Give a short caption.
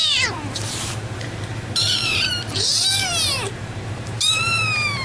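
Foster kittens mewing repeatedly: about a dozen high-pitched cries, each falling in pitch, several overlapping at times.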